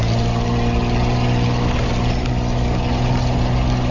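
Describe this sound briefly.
Off-road 4x4's engine heard from inside the cabin, pulling steadily along a dirt track.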